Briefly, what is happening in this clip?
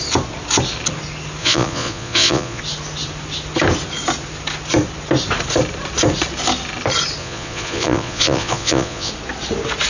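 Kitchen knife blades knocking on a wooden chopping block as ingredients are cut.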